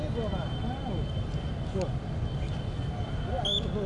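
Open-air ground ambience: faint distant voices and chatter over a low rumble, with a faint steady high tone and one short, high chirp near the end.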